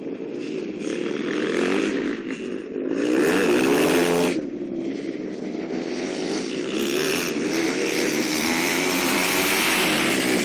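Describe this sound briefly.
Motocross dirt bike engine revving, the revs rising and falling again and again as the bike is ridden round the track, growing louder and fainter as it passes.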